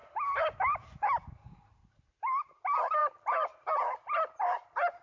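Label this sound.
dog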